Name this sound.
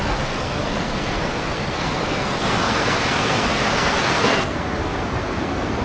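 sea waves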